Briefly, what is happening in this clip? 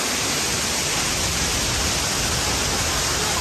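Waterfall pouring down a cliff onto the rocks below: a steady, even rush of falling water.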